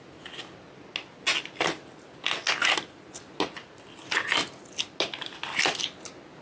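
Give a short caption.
Fluffy mint slime being squeezed and stretched by hand, giving irregular small crackles and pops in clusters.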